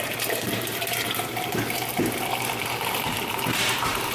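Coffee poured from a glass carafe into a stainless steel tumbler: liquid splashing as the tumbler fills.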